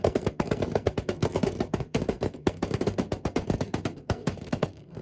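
Car engine held on a two-step launch limiter, its exhaust firing a rapid string of loud pops and bangs, several a second, that cuts off suddenly near the end.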